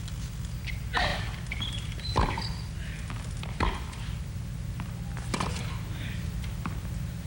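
Tennis ball hit back and forth in a rally on a hard court: sharp racket strokes about every one and a half seconds, over a steady low hum.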